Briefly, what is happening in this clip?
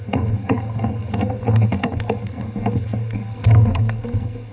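Muffled, irregular rumbling and rattling of a bicycle being walked, picked up by its handlebar-mounted camera as it jostles over wet pavement.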